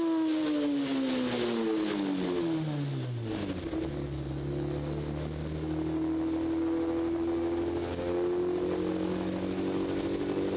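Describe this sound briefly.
2009 Kawasaki ZX-10R inline-four on a chassis dyno, running through a Leo Vince full exhaust.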